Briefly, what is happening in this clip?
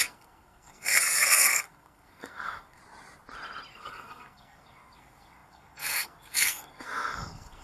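Aerosol carburetor cleaner sprayed through a thin extension straw into a carburetor's passages, in about eight short hissing bursts.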